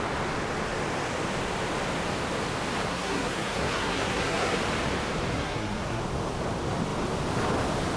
At the beach, Sound of the waves, Zoom H6 M/S, Rode NT4